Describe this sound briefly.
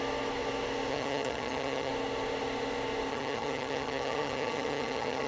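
Hot-air rework station blowing steadily with a fan whine as it heats a flash drive's controller chip to lift it off the board for a controller swap.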